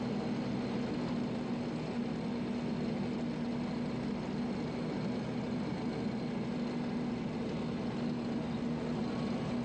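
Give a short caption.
A vehicle's engine running steadily at low speed, with an even droning hum.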